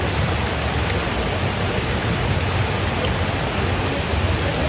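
A waterfall rushing steadily.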